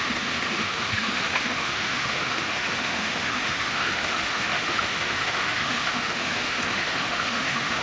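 Running water: a steady, even rush.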